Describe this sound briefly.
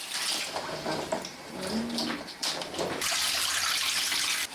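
Water running and splashing in spells, with scattered knocks and clatters of hard objects.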